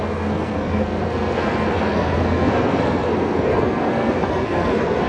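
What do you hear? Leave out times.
Locomotive-hauled passenger train running past close by, its coaches rolling by in a steady, loud rush of wheel and track noise with a low hum underneath.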